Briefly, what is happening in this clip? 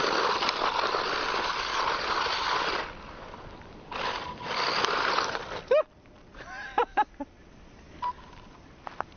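Edited run of outdoor clips of a small electric RC buggy being driven: mixed motor whine, tyre and wind noise that changes abruptly at each cut.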